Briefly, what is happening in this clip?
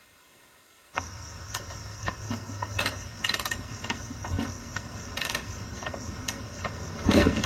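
2000 Yamaha YZ250 single-cylinder two-stroke dirt bike being kickstarted from cold: a string of kicks, each a thump, several of them loud.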